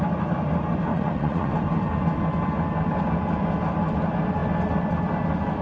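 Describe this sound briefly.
Volvo B9TL double-decker bus's six-cylinder diesel engine running loud and steady as the bus drives along, heard from inside the passenger saloon.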